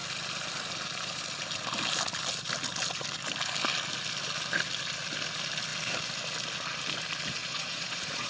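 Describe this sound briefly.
Water spraying from a small leak in a black pipe, a steady hissing spray.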